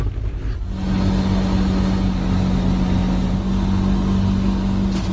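Motor vehicle driving, its engine and road noise running with a steady hum that comes in about half a second in.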